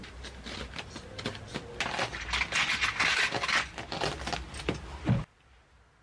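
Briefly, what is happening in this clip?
A hardboard door panel and the insulation behind it being handled on a van door: a string of thunks and knocks as the panel is pressed and tapped against the door, with rustling of the insulation.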